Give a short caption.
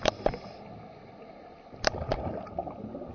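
Underwater scuba breathing through a regulator.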